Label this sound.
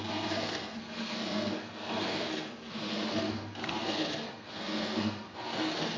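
pen on paper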